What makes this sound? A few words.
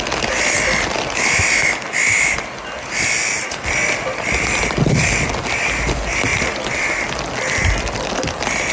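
bird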